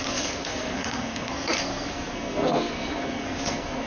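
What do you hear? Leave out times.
Metal spoon clinking and tapping against a glass tumbler as heaped spoonfuls of potato starch are scooped from the bag and tipped in: irregular sharp clicks, some in quick clusters, over a steady low hum.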